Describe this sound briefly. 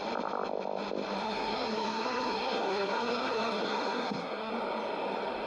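Shortwave broadcast received on a Sony ICF-2001D portable: steady static hiss, with a sermon talk breaking through faintly in two crackly stretches.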